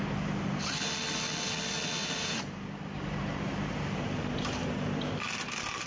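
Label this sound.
cordless ratchet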